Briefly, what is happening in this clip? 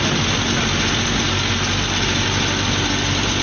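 Safari bus engine running steadily while the bus drives along, heard from inside the cab as a constant low drone with a steady wash of noise.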